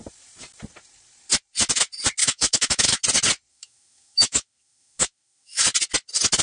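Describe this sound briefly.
Repeated short, loud hissing blasts from a compressed-air blow gun and an aerosol can of carburetor cleaner, blown and sprayed through a small-engine carburetor's holes and passageways to clear out debris.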